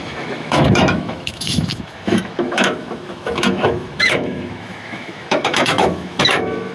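About a dozen sharp metal clacks and clicks, with a quick cluster near the end, as the engine hood of a Caterpillar 316E excavator is handled and its latch worked.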